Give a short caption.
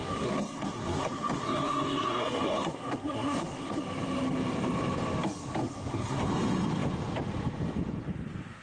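JR Kyushu 885 series electric limited-express train passing at speed, its wheels clicking rapidly over the rail joints.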